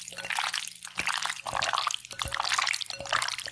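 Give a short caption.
Hands squishing raw chicken pieces in a sticky honey, soy and spice marinade in a glass bowl: a close, continuous wet squelching.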